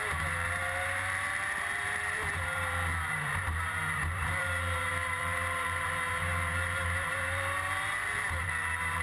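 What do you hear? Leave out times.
Onboard sound of a Formula Predator's single-seater's 600cc motorcycle engine at racing speed, its revs rising and falling again and again through the corners.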